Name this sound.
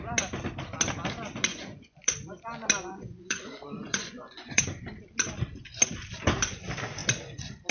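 rocks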